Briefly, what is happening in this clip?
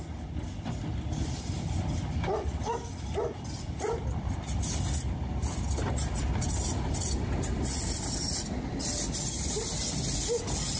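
LMS Black Five steam locomotive No. 45212 passing close, with a heavy rumble and loud bursts of hissing steam.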